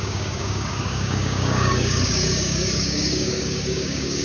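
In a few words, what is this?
vehicle engine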